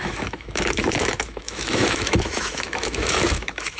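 Plastic mailer bag crinkling in irregular crackles as a hand rummages inside it, searching for an item.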